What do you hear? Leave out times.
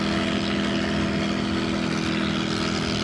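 Oliver farm tractor's engine working hard under load while pulling a weight-transfer sled, running at a steady pitch.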